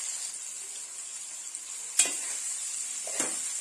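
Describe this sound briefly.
A steel spoon stirring and turning part-cooked vegetables in an aluminium cooking pot, with about five knocks of the spoon against the pot.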